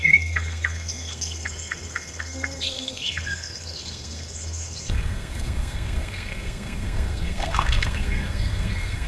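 Several wild birds chirping and whistling, with a steady high trill, over a low hum. About four and a half seconds in, the sound changes abruptly to beavers splashing and sloshing in water.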